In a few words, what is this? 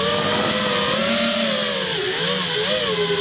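RC car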